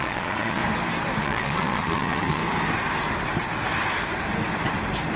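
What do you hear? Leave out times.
A large railroad service truck's engine running as it drives through a shallow stream crossing, with water rushing and splashing around its tyres.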